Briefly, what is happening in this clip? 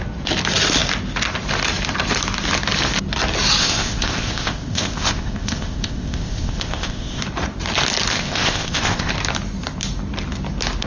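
Clear zip-top plastic bag crinkling and rustling as paper-towel-wrapped peaches are packed into it by hand.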